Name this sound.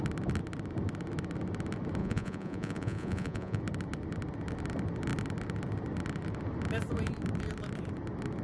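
shout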